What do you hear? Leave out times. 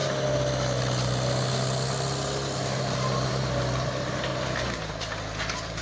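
Skid steer engine running hard under load.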